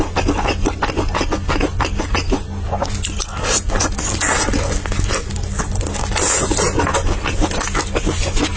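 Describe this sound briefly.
Close-miked chewing and crunching of crispy battered Korean fried chicken, a steady run of fine crackles with several louder crunchy bites.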